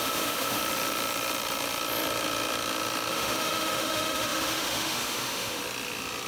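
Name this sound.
recovery machine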